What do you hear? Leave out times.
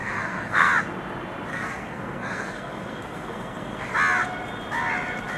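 Crows cawing: short harsh caws repeated again and again, some loud and close, others fainter.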